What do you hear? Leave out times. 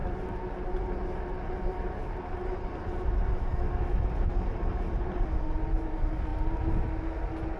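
Electric mountain bike's motor whining steadily under pedal assist over a low rumble of wind and tyres.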